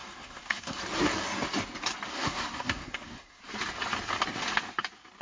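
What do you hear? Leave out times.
Debris and broken glass being cleared out of a truck cab by hand.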